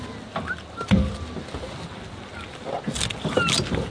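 Sharp knocks of a knife and fish against an aluminum diamond-plate boat deck as sockeye salmon are cleaned. The loudest knock comes at the very start, another follows about a second in, and a few more come near the end. Short, high bird calls sound in the background.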